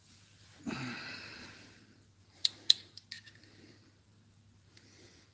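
Handling of a brass cartridge case and a steel dial caliper: a sharp click near the start, a brief sliding rasp, then two sharp metallic clicks in quick succession about two and a half seconds in, as the caliper jaws close on the case. A faint low steady hum underneath.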